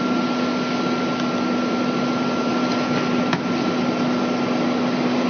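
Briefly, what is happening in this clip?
Fire engine's engine and pump running with a steady drone and constant low hum, under an even rushing hiss of hose spray hitting the burning bus.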